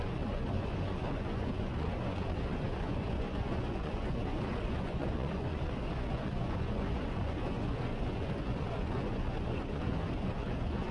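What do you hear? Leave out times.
Steady wind rush and road noise of a BMW K1600 GT motorcycle cruising on the highway at about 85 mph on cruise control.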